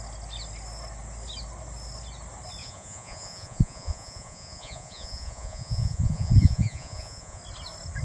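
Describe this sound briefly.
Rural outdoor ambience: insects chirp in a steady, evenly repeating rhythm and small birds make short chirps over a low background rumble.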